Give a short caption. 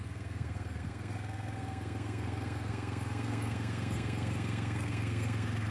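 CFMoto CForce 520L ATV's single-cylinder four-stroke engine running as the quad drives by towing a trailer, growing louder as it approaches.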